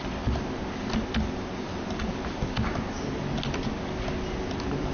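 About half a dozen faint, separate clicks of a computer keyboard and mouse, spaced irregularly a second or so apart, over a faint steady hum.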